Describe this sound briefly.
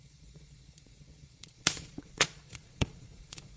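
Wood fire crackling in a fireplace: irregular sharp pops and snaps over a steady low hiss.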